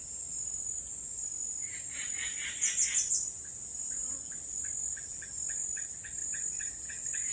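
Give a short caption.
Insects chirping in a continuous high-pitched drone.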